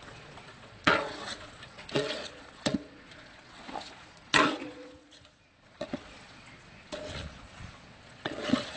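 A metal ladle stirring goat testicles in a large metal cooking pot. It knocks and scrapes against the pot's side every second or two, and several knocks leave a brief ring from the pot.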